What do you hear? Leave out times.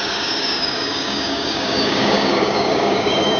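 Homemade JU-01 gas turbine engine running with its high whine and a steady rush of air.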